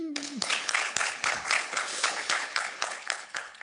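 Audience applauding, a dense patter of hand claps that thins out and fades near the end.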